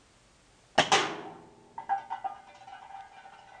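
A single shot from a Rossi 5.5 mm (.22) air rifle about a second in: a sharp crack, then a second crack right after it, with a short ring. About a second later come a few light metallic clatters and a faint ringing tone, which fits the struck can knocked down and rattling.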